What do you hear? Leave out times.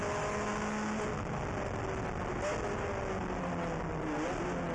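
Ferrari F430 GT's V8 engine heard loud from inside the cabin at racing speed. Its pitch climbs under acceleration and falls off repeatedly as the car is driven through the gears.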